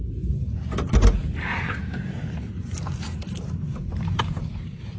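An interior door being unlatched and opened: a few sharp clicks about a second in, the loudest part, then scattered lighter clicks over a steady low rumble.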